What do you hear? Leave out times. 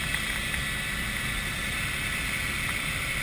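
Helicopter in flight heard from inside the cabin.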